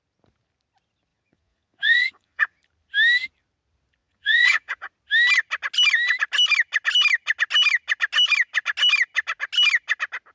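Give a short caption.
Grey francolins calling.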